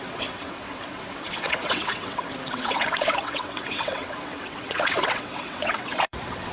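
Water splashing and sloshing in a shallow stream as a caught catfish is dipped and swished in it, in several short bursts, over a faint steady trickle of the stream.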